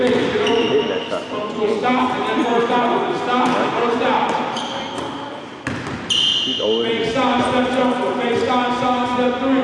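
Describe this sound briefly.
Basketballs bouncing on a hardwood gym floor amid indistinct voices, echoing in a large hall.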